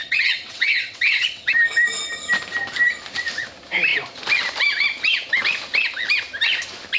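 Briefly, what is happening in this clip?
Chorus of baby goslings and ducklings peeping: a dense, continuous run of quick, high chirps.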